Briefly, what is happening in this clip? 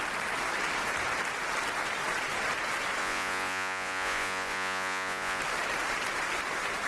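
Applause from a large audience in a standing ovation.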